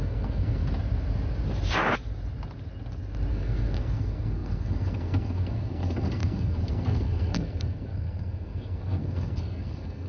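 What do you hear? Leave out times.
Steady low rumble of a moving road vehicle (engine and tyre noise) heard from inside the cabin.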